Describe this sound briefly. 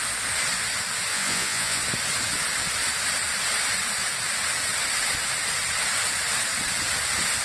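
Waterfall pouring in a steady, unbroken hiss of falling water.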